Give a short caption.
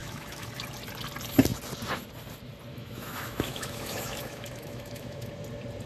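Red automatic transmission fluid draining from a Chrysler A-904 TorqueFlite transmission pan, trickling and splashing steadily into a plastic drain pan.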